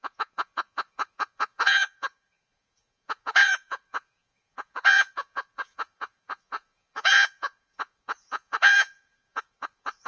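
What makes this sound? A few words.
junglefowl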